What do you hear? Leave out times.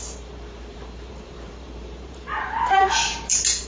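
A woman's voice in short, quiet bursts with pauses between, too soft for the words to be made out.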